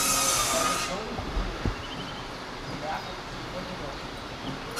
Liebethaler Grund, Pirna, Deutschland - Sawing wood on circular saw
everyday village noise, Sawing wood on circular saw